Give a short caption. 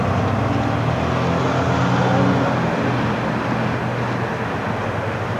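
A vehicle engine running.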